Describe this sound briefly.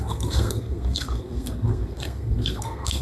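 Close mouth sounds of a person eating chicken hakka noodles.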